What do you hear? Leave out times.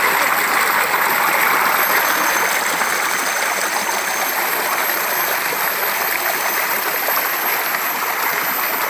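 Waterfall pouring into a plunge pool: a steady rush of falling water and spray splashing onto the pool's surface.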